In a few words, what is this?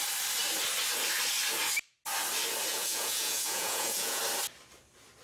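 air blow gun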